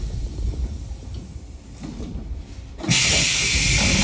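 Low rumble of a JNR 113 series electric train, then about three seconds in a sudden, steady hiss of air begins and runs on.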